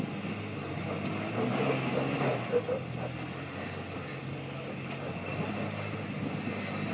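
Rock-crawling Jeep YJ's engine running under load as it crawls up a steep rock slab, louder for a moment around one and a half to two and a half seconds in.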